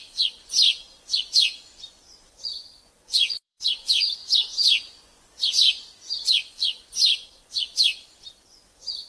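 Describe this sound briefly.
Small birds chirping in quick, high, repeated calls.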